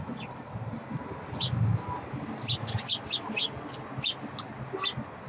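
Small birds at a feeder chirping: scattered chirps, then a quick run of about ten sharp chirps starting about two and a half seconds in, over a low rumble.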